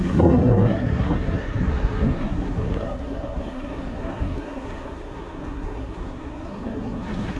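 A bicycle riding along a tarmac and gravel path: tyre rumble and wind on the bike-mounted microphone, loudest about half a second in, with a steady hum underneath.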